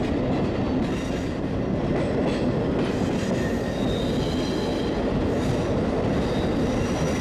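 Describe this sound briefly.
A train running on rails, heard from an open window of the moving train: a steady low hum with wheel-on-rail clatter.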